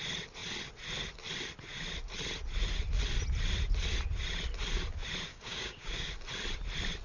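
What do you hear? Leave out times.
Bow drill running.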